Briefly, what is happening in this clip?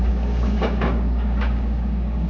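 Hitachi EX120 long-reach excavator's diesel engine running under load while the bucket digs and rips out vegetation, with several sharp knocks and cracks.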